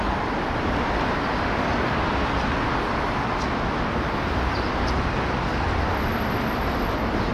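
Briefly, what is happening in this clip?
City street ambience: a steady wash of traffic noise that grows gradually louder.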